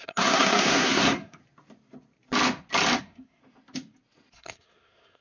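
Cordless drill driving screws through a particle-board shelf into a wooden beam: one run of about a second, then two short bursts a second or so later, with a few clicks and knocks in between.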